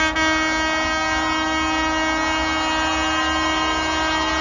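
A vehicle horn sounded in one long, steady blast at a single pitch, cutting off at the end, over the low noise of a large crowd.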